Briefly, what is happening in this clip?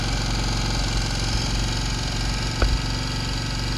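Yamaha Virago 920 air-cooled V-twin idling steadily while parked.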